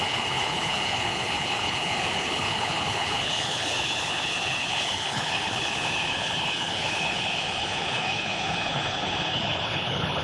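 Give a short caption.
F-86 Sabre jet fighter's turbojet engine running with a steady rushing roar and a high whine.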